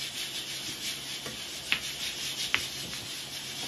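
A pool shot: the cue tip strikes the cue ball with a sharp click about one and a half seconds in, and a second sharp ball click follows under a second later, over a steady background hiss.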